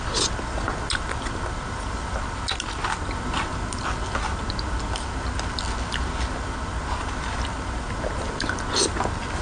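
Close-up eating sounds: a mouthful of soft semolina porridge with cherries being chewed, with scattered sharp clicks. The loudest two clicks come about a second and a half and two and a half seconds in.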